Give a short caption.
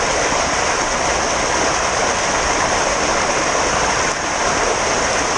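Small waterfall splashing into a rock pool.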